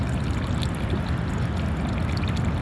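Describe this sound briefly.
Small-water ambience: water lapping and trickling close by, over an uneven low rumble of wind on the microphone, with no engine or voice.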